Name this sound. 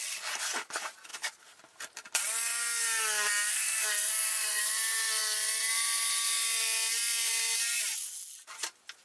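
jigsaw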